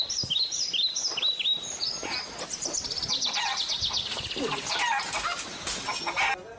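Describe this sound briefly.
Birds calling.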